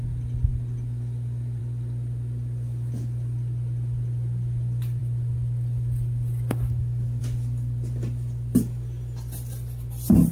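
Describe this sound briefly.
Steady low hum with scattered knocks and thumps.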